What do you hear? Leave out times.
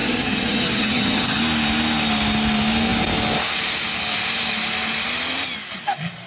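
Diesel pulling tractor at full throttle hauling a sled down the pull track.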